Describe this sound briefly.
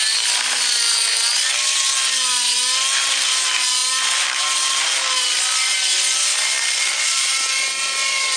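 Align T-Rex 700 radio-controlled helicopter flying aerobatics: a loud, steady whine and buzz from its drivetrain and rotor.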